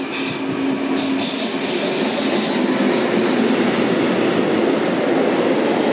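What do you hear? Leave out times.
Freight train of covered wagons passing at speed.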